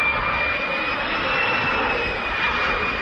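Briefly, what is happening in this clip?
Lockheed Martin F-35's single Pratt & Whitney F135 jet engine flying past on approach with landing gear down.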